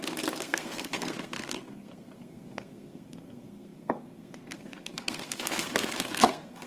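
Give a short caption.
Thin plastic shopping bag crinkling as it is handled and opened.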